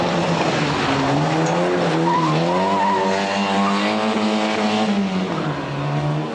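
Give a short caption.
Rally car engine revving hard through a tight corner, its pitch rising and falling with throttle and gear changes, with tyres squealing briefly on the tarmac.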